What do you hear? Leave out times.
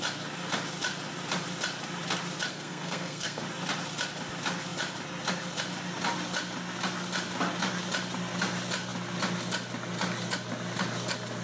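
MG transfer taping machine with its automatic sheet feeder running, applying two strips of tape to each sheet.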